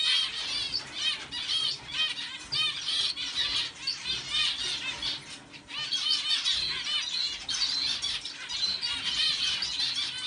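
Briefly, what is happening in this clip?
Zebra finches chirping and calling: a near-continuous stream of short, high, overlapping notes that thins out briefly now and then.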